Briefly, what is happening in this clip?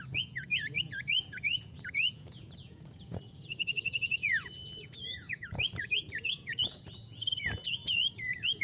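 Common iora (cipoh, known to keepers as sirtu) singing: repeated bursts of rapid, sharp, downward-sweeping chirps broken by short held whistled notes.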